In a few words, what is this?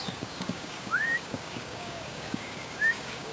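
bird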